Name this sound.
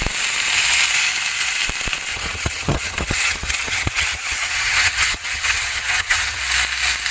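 frying steak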